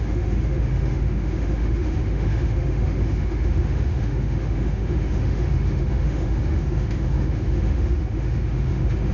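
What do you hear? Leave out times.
GE U20 diesel-electric locomotive running along the line, heard from inside the cab: a steady engine drone with the rumble of the wheels on the rails.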